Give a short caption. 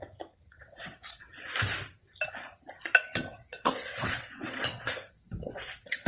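Eating by hand from a plate of rice: scattered clinks and knocks of the plate and dishes on the table, mixed with chewing.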